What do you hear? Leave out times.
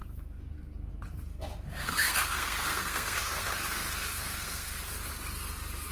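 A wheeled plastic toy robot rolling across a concrete floor.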